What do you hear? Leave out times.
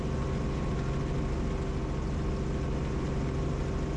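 Helicopter in flight: a steady engine and rotor drone with a constant low hum.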